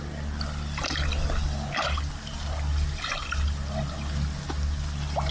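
Small splashes and trickling water as an Alaskan malamute puppy swims and wades through shallow pond water, with a few sharper splashes in the first half. A steady low wind rumble on the microphone runs underneath.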